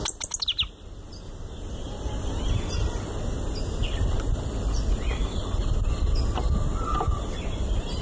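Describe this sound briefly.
A caged golden-billed saltator (picahueso) singing.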